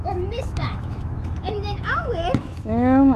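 Children's voices talking and calling out, building to loud, high, drawn-out calls in the last second. About two and a half seconds in there is one sharp thud of a basketball bouncing on the asphalt.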